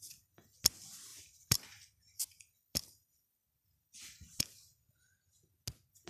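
A series of about eight sharp, irregularly spaced clicks and taps, with soft rustling between them.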